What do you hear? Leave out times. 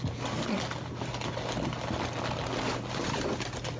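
VHS tapes and their cases being handled by gloved hands: rustling and crinkling, with a few light knocks of plastic.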